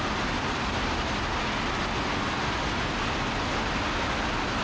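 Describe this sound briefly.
Steady, even rush of water from a FlowRider surf simulator, its pumped sheet of water running continuously.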